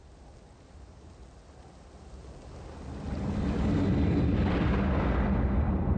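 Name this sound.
breathing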